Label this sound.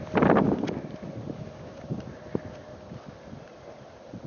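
rifle shot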